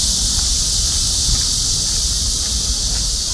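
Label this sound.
insects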